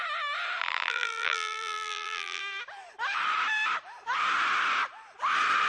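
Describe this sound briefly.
A woman screaming again and again: about six long, harsh screams with short breaks between them.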